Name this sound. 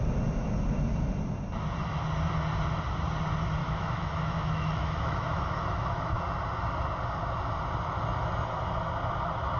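jet engine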